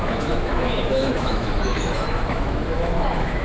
Zhongxiao Fuxing Station, Taipei City - Walking into the MRT Station
29 October 2012, 16:29